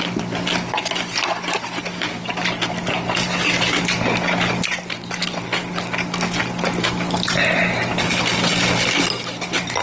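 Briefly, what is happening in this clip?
Two people eating a meal of kimchi and fried mackerel: chewing and mouth sounds, with many irregular clicks of chopsticks against bowls and plates. A low steady hum runs underneath.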